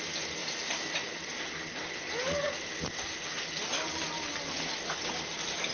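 A swarm of thousands of large beetles in a tree: a dense, steady rain-like hiss with fine ticking, enough like rain beginning that it was taken for rain.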